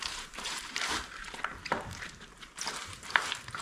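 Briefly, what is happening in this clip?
Rubber-gloved hands rubbing thick red pepper kimchi seasoning between the leaves of salted napa cabbage in a plastic basin: irregular rustling and crinkling throughout.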